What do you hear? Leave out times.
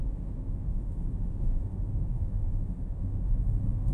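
Low, steady road and engine rumble heard from inside a moving car.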